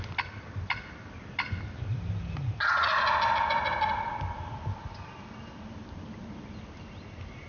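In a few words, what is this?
turkey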